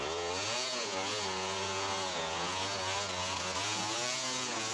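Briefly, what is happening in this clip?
A dirt bike's engine revving hard and repeatedly up and down as the rider works it up a steep, muddy rut.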